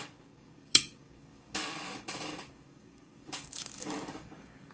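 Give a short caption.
Automated camera-module test jig cycling.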